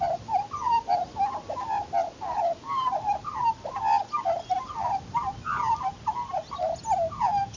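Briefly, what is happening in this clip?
Female Western Australian Magpie (Gymnorhina tibicen dorsalis) singing a long, fast run of short warbling, chattering notes mixed with mimicked calls of other birds.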